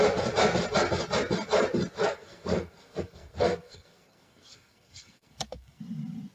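Hand backsaw cutting through a small strip of wood in quick, even strokes for about four seconds. Then the strokes stop, with a few faint ones, and a single sharp knock comes about five and a half seconds in.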